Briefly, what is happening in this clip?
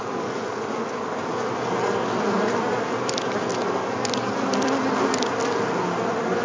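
Honeybees buzzing in the hive: a steady, even hum.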